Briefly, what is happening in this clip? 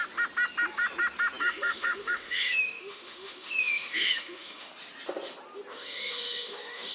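Wild nature soundscape of many different birds chirping and calling.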